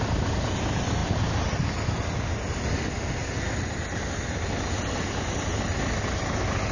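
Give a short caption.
Volvo FH12 420 truck's 12-litre inline-six diesel idling steadily.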